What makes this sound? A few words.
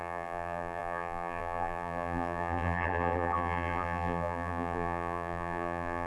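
scuba bubbles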